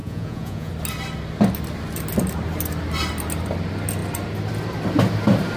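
Metal parts of a truck diesel's fuel injection pump and its drive coupling clinking and knocking as they are fitted by hand: a few sharp knocks scattered through, and a brighter metallic rattle near the end, over a steady low hum.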